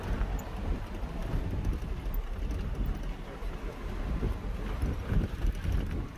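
Steady outdoor rumble: wind buffeting the microphone over the rushing hiss of a fast glacial river.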